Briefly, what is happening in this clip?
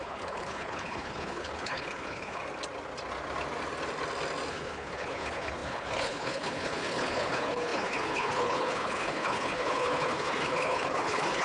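MTZ-80 tractor running, with a steady metallic clatter and rattle of machinery.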